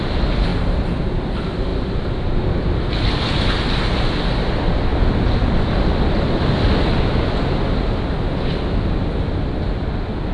北海坑道, Nangan Township - in the Readiness tunnel
walking in the Readiness tunnel, Sound of the waves, For tourists and build a small pier
福建省 (Fujian), Mainland - Taiwan Border, October 2014